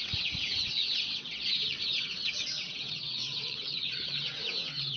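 A crowd of 19-day-old ayam kampung super (Joper) chicks peeping all at once, a dense, unbroken chorus of short, high, downward-falling cheeps.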